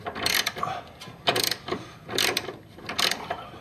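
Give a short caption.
Hand ratchet with a 13 mm socket clicking in repeated back-swings while loosening a rear shock absorber's upper mounting nut.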